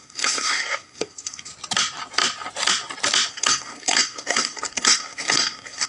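Kitchen knife slicing a red onion on a wooden cutting board: sharp knocks of the blade striking the board, about two a second, starting about one and a half seconds in.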